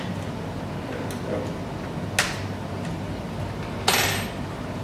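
Light clicks and taps of hard plastic parts being handled during assembly of a clear-panelled 3D printer kit: a sharp click at the start, a faint one about a second in, another about two and a half seconds in, then a short scraping rustle about four seconds in.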